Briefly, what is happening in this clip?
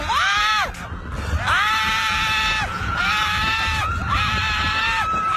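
Roller-coaster riders screaming.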